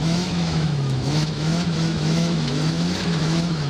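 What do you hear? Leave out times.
Stock car engine heard from inside the caged cockpit while racing on a dirt track.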